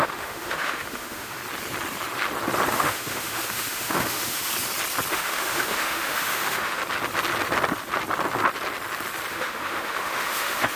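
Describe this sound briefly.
Rough sea rushing and breaking along the hull of a cargo ship under way, with strong wind buffeting the microphone. Now and then a wave slaps against the side, louder than the steady rush.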